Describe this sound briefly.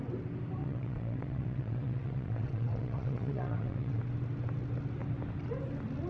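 A steady low hum.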